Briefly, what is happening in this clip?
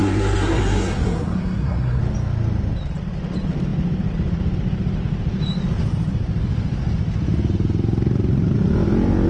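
A motor vehicle's engine revving up and easing off in about four surges, over a constant low rumble.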